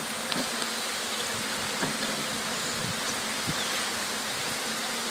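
Honeybees of a freshly moved swarm buzzing faintly around the hive, a steady low hum.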